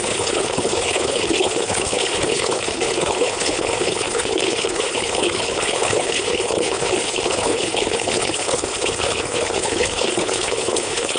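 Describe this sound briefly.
Kelkay Easy Fountain 'Cotswold Trough' garden water feature running steadily: thin streams of water pour from its spout and tap and splash into the water pooled in its troughs.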